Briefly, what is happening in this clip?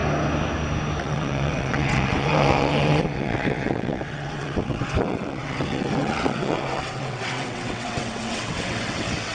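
Beechcraft King Air C90 twin turboprop landing.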